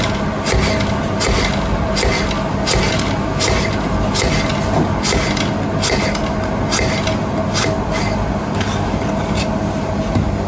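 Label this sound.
knife chopping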